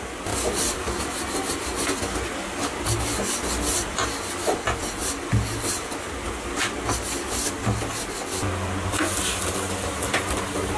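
A wooden rolling pin rubbing and rolling dough on a granite counter, with scattered knocks and clicks, the sharpest one about eight and a half seconds in, over a steady low hum.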